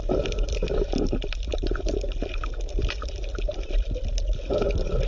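Bubbling water: a steady run of small, irregular pops and gurgles.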